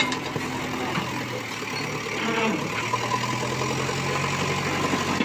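JCB backhoe loader's diesel engine running steadily under work, its pitch rising a little about halfway through.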